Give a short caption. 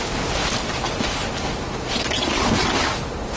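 Rustling of fabric bedding and camping gear being handled and folded on a sleeping mat, with scattered light knocks and clicks.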